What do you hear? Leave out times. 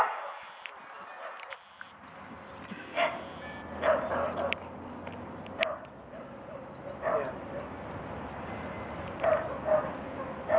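Dogs barking as they play.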